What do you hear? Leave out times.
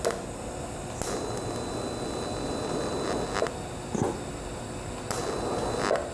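TIG welder tacking a thin sheet-metal fender seam.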